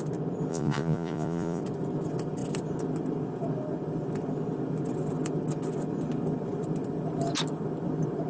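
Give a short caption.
Scattered small clicks and taps of plastic model-kit parts being handled and fitted together, over a steady low hum.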